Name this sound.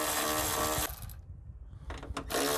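electric ratchet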